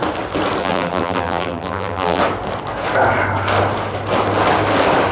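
Crinkling and rustling of a clear plastic poly bag as a pair of jeans is worked loose and pulled out of it, with a sharp thud near the end as the jeans land on the wooden table.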